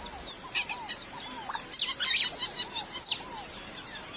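Birds chirping over a steady high-pitched insect drone. A few sharp, louder chirps come about two and three seconds in.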